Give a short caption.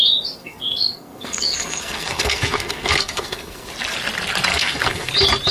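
Water from a miniature hand pump pattering and splashing into a small pond, with irregular clicks from the pump, and short high bird chirps at intervals.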